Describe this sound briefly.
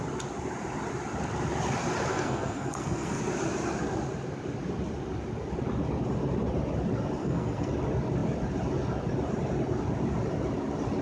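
Steady low rumble with a hiss over it, like street or vehicle background noise.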